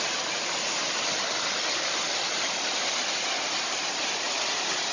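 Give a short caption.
Waterfall cascading over rocks: a steady rush of falling water.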